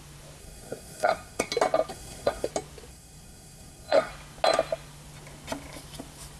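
Aluminium transmission adapter plate clinking against the engine block and dowel pins as it is worked into place: a scatter of light metallic clinks, then two sharper knocks about half a second apart past the middle.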